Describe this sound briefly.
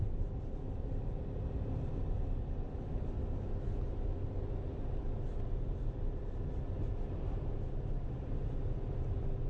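Fiat Ducato van heard from inside its cab while driving: a steady engine hum over a continuous low road rumble.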